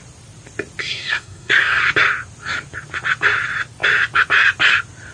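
A man whispering under his breath in a string of short, faint bursts.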